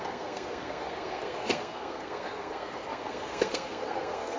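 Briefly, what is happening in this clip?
Steady background hubbub of a crowd.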